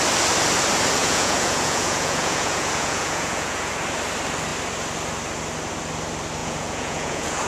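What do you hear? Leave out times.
Ocean surf breaking on a sandy beach.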